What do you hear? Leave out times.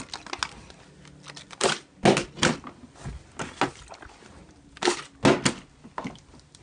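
Plastic water bottle with some water in it being flipped over and over, about six tries. Each landing is a quick clatter of a few knocks and plastic crinkles as the bottle hits, bounces and topples.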